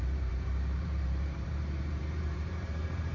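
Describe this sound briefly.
Dennis Trident double-decker bus heard from inside the saloon: its diesel engine and Voith automatic gearbox running under way.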